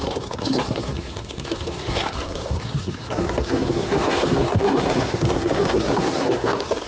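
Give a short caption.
Water splashing and dripping as a cod trawl line is hauled by hand over the gunwale of a small open boat, with irregular knocks and clatter of gear and fish against the boat's sides.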